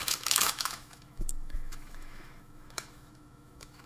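Foil trading-card pack crinkling as it is torn open. Then comes a dull thump and a few light clicks of cards being handled.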